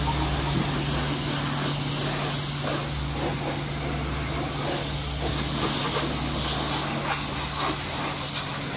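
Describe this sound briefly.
Pressure washer running, its jet spraying water onto a trials motorbike.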